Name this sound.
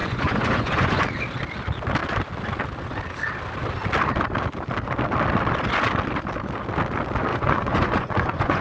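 wind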